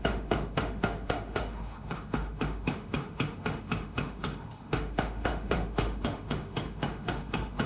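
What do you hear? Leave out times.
Mechanical power hammer pounding a red-hot steel axe head.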